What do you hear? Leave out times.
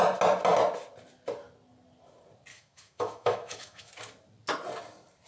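Silicone pastry brush dabbing melted ghee onto phyllo sheets in an aluminium baking tray.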